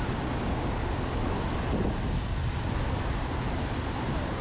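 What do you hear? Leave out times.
Ocean surf breaking and washing up the beach, with wind buffeting the microphone.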